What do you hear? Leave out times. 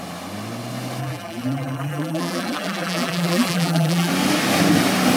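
Jeep Cherokee XJ engine revving up and down as it drives through mud and standing water, with splashing.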